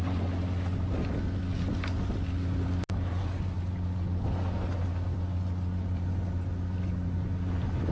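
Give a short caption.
Fishing boat's engine running at a steady, unchanging pitch, a constant low drone, with a faint knock or two on top.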